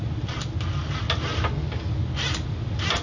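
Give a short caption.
Cordless drill driving screws into the fan housing in short bursts, its motor whining high, amid sharp clicks and knocks of metal parts.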